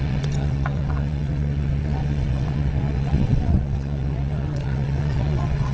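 A steady low hum throughout, with faint distant voices and a few light clicks.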